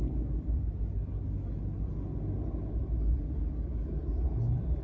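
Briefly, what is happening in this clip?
Outdoor crowd ambience: a steady low rumble with indistinct murmuring voices.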